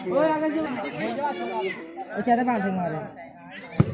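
Several boys' voices chattering and calling at once, overlapping. At the very end comes a single short thud of a football being kicked.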